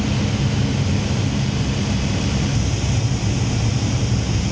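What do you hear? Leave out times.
Hawker Hurricane Mk I's Rolls-Royce Merlin V12 engine running steadily in flight, heard from the cockpit with a heavy, even rush of air.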